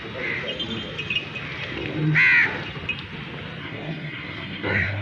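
A single loud animal call about two seconds in, over the low background noise of a crowded goat pen, with a smaller sound near the end.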